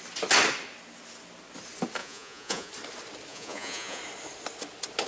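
Knocks and clicks from a plastic front bumper cover being handled and pushed into place: one loud clunk about half a second in, then several lighter clicks and taps.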